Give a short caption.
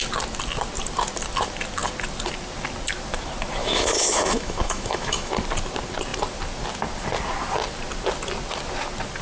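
Close-miked chewing of boneless chicken feet in spicy broth: wet mouth sounds and small clicks throughout.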